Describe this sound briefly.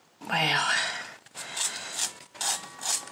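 Eyebrow pencil being turned in a small handheld sharpener.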